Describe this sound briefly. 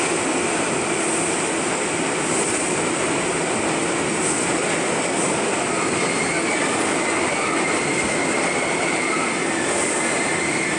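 R62A subway car heard from inside, running on the rails with a steady rumble and clatter of wheels on track.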